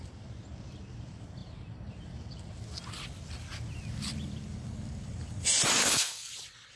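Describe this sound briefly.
An Estes B6-4 black-powder model rocket motor firing.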